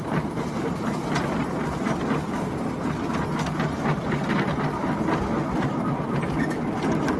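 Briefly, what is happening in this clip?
Miniature railway train running along the track, heard from an open passenger car: a steady rumble with continuous rattling clatter of wheels and carriages.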